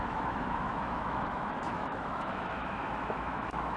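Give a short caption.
Steady hum of road traffic on a town street.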